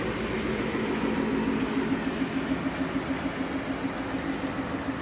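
2019 Ford Mustang GT's 5.0 V8 idling steadily through a Roush cat-back exhaust, with an even, regular pulse.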